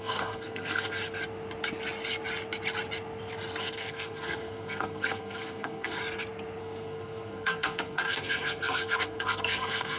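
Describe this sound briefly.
A spoon stirring thin flour batter in a bowl, scraping against the bowl in quick repeated strokes to beat out the lumps.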